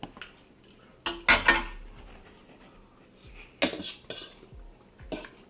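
Forks clinking and scraping against ceramic bowls during a meal, with a few sharp clinks; the loudest comes about one and a half seconds in.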